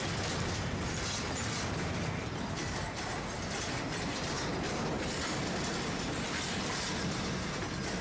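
Double-stack intermodal freight train's well cars rolling past close by: a steady, loud rumble of steel wheels on rail.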